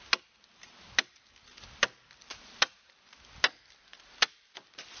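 Schrade SCAXE9 axe chopping into a small piece of dead wood: six sharp, evenly spaced strikes a little under a second apart, then a couple of lighter knocks near the end.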